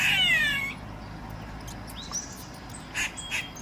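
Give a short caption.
Outdoor animal chirping.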